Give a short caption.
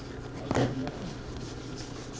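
Stack of Bowman baseball trading cards being flipped through by hand: light sliding rustle of card stock.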